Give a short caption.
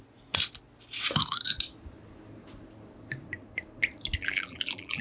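Metal screw cap on a glass sake bottle twisted open, with small clicks and a sharp crack as the seal breaks.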